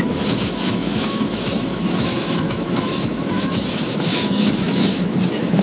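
A car ploughing through deep fresh snow, heard from inside the cabin: a steady scraping and hissing of snow against the tyres and underbody, surging unevenly, over a low rumble.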